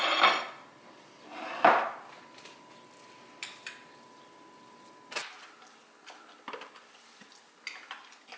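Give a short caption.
A metal spoon clinking and scraping against a plate, a glass dish and a stainless steel dog bowl as chicken and rice are spooned into the bowl.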